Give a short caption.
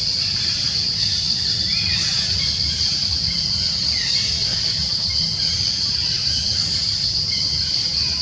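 Steady, unbroken high-pitched insect chorus over a low rumble.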